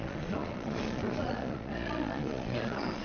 The View is a relatively new building on Teignmouth sea front. The accousics are quite soft as there are sofas and easy chairs in the cafe. Recorded on a Zoom H5.
Teignmouth, UK, 8 September 2017